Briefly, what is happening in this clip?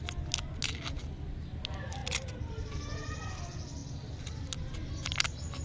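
Paper lollipop wrapper being unfolded and peeled off by hand: scattered crinkles and sharp crackles of the paper.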